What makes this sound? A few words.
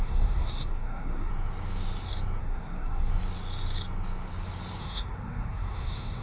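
fingernails on duster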